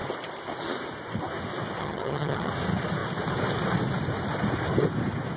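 Skis gliding over snow while being towed along, a steady rushing hiss.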